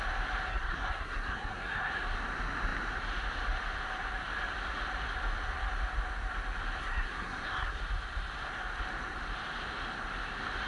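Wind buffeting the microphone in a low, gusty rumble during a fast ski descent, over a steady hiss of skis sliding on packed, groomed snow.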